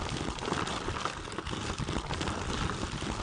Sound effects > Natural elements and explosions
rock fall avalanche movement sound 01082026
sounds of rock, brick, stone or debris avalanche falling sounds. inspired by fate stay night heavens feel lost butterfly berserker vs saber alter and lion king 1/2 movie when timon destroyed the tunnels to make a sky light.